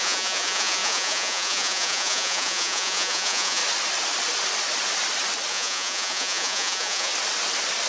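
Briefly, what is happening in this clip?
Small waterfall pouring steadily over rock, a continuous rush of falling water.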